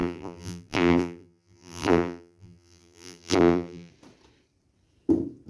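Knife slicing a raw potato into rounds on a wooden cutting board: four sharp cuts about a second apart, then a few softer knocks near the end.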